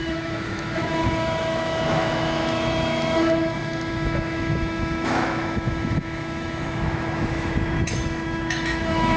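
The 15 hp hydraulic pump unit of a Cincinnati 135CBII CNC hydraulic press brake running with a steady whine made of several tones. A short hiss comes about five and a half seconds in, and a few sharp clicks follow shortly before the end.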